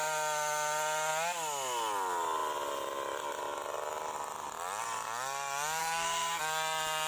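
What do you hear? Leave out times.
STIHL MS 250 two-stroke chainsaw at full throttle, cutting through a teak trunk.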